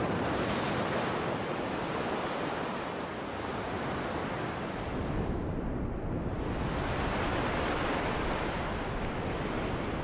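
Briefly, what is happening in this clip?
Small waves breaking and washing up on a sandy beach, with wind rumbling on the microphone.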